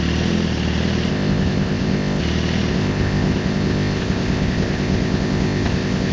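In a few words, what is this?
motorcycle engine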